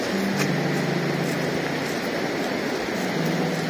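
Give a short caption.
Steady outdoor hiss of ambient seafront noise.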